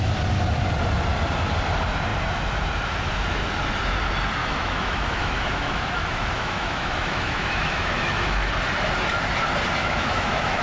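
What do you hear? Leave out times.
Siemens Taurus electric locomotive and its container freight train passing close by: a steady loud rumble of wagons running over the rails, with a ringing metallic tone.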